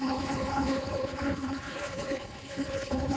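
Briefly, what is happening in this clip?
Honeybee buzzing in flight as it forages at a dragon fruit flower.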